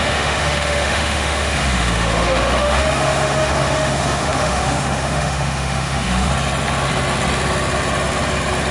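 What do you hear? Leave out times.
Heavy diesel engines of a bulldozer and dump truck running at work, the engine note rising and falling several times.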